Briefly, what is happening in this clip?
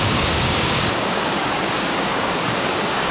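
Waterfall, water pouring over a rock ledge in a steady rush.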